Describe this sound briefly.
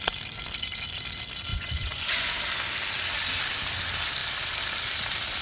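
Wild boar tenderloin pieces searing in hot oil in a cast iron skillet over a wood fire.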